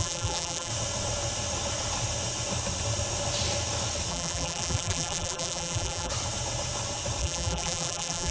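Plyology electric spinning wheel (e-spinner) running, its motor and spinning flyer giving a steady low hum with a fainter steady higher tone above it, as yarn is spun onto the bobbin.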